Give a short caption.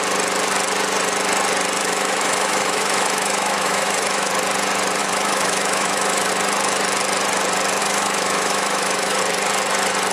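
Small engine running steadily under load at about 2,500 rpm, driving a generator, with an even, unchanging note.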